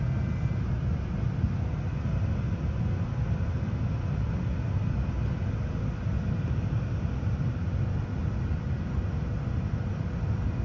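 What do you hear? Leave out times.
Steady cabin noise inside a Boeing 787-10 airliner on approach: an even, deep rumble of airflow and engines, with faint steady high tones above it.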